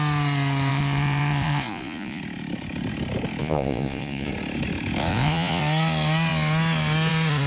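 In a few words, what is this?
chainsaw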